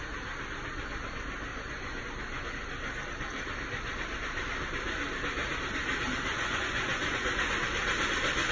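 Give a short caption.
Steady vehicle noise.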